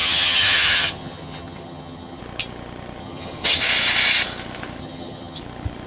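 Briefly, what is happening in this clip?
Airsoft gas hissing from a gas can into the fill valve of a Marushin Taurus Raging Bull gas revolver's grip-mounted gas tank, in two bursts.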